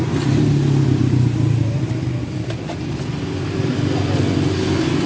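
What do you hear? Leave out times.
A motor vehicle engine running close by.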